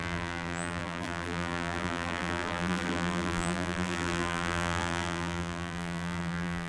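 Motor vehicle engine running close by over general street traffic, a steady low hum that grows louder for a couple of seconds in the middle. Two faint, brief high chirps, about one second and three and a half seconds in.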